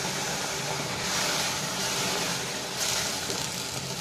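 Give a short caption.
Water poured into a hot pan of dry-roasted, golden-brown semolina (sooji), hissing and sizzling as it hits the hot grains.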